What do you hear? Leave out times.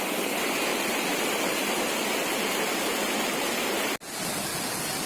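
Floodwater from a rain-filled lake spilling over its surplus weir, a steady loud rush of falling water.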